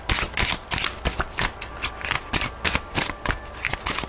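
A deck of oracle cards being shuffled by hand: a quick, irregular run of soft card clicks and flaps.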